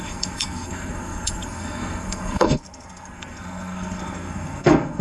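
Small metal clinks of a socket and extension being handled, then a sharp knock about two and a half seconds in and two more knocks close together near the end.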